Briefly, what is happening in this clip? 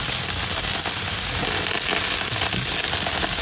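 Chunks of coconut-marinated beef sizzling on a hot grill grate.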